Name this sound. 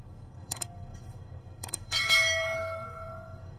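bell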